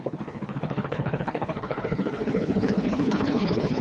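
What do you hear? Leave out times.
Street and traffic noise with vehicle engines running, swelling louder a couple of times.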